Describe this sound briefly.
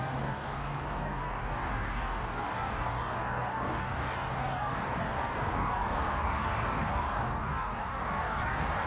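Steady ride noise from a city bicycle moving along a road: wind rumbling over the action camera's microphone, mixed with cars passing on the road alongside.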